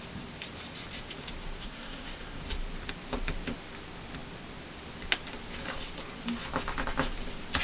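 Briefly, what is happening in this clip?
A sheet of paper being folded by hand on a cutting mat: irregular rustles and crinkles as it is lifted and turned, with fingertips pressing and sliding along the creases.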